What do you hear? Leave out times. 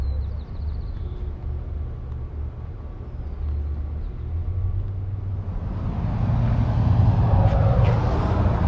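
Outdoor road-traffic noise.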